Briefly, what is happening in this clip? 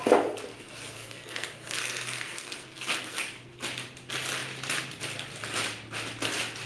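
Packaging being handled during an unboxing, with irregular crinkling and rustling.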